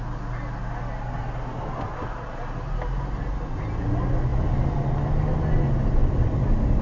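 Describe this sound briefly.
Car engine and road noise inside the cabin.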